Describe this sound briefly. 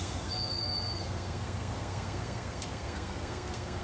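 Amtrak Northeast Regional passenger cars rolling past at speed: a steady rumble of wheels on rail.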